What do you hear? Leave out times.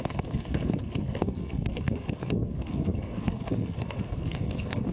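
Mountain bike ridden fast down a rough trail: a continuous rumble and rattle of tyres and frame over the ground, full of small knocks and clatters, with wind buffeting the camera microphone.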